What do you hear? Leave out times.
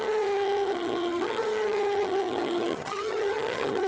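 Formula One show car engine running at high revs. Its pitch climbs and falls again and again.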